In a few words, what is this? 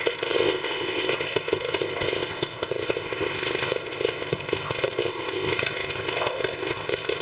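motorcycle engine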